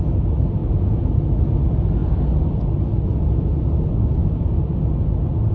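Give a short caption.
Steady low rumble of a moving car's engine and tyres on the road surface, heard from inside the cabin.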